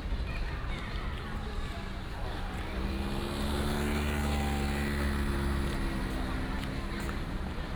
仁愛兒童公園, New Taipei City - in the Park
in the Park, Traffic sound, Child, sound of the birds, A group of old people are playing chess